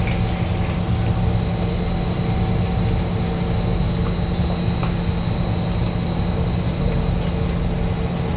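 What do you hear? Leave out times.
Steady hum inside a stationary Kawasaki Heavy Industries C151 train car with its doors open, its onboard equipment and ventilation running, with scattered faint clicks and footsteps.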